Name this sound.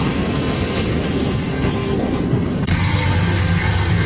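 freight train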